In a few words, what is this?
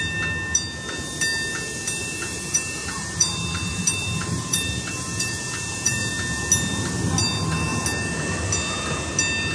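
crossing bell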